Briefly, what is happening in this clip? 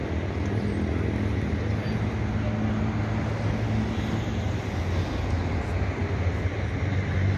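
Steady low rumble of city traffic, with vehicle engines running.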